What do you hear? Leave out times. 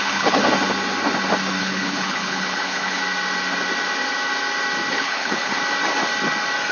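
Kärcher pressure washer running: its motor and pump hum steadily under the hiss of the water jet blasting hard paving.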